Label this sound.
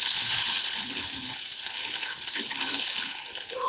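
pan sizzling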